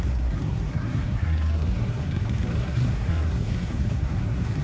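Off-road vehicle engine running with a deep, continuous rumble.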